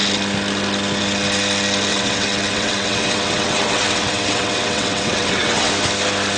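Electric carbon arc lamp burning, giving a steady hiss over an even mains-type hum, with fine rapid crackling from the arc.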